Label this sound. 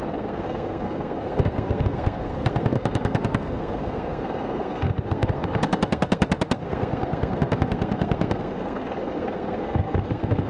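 chain gun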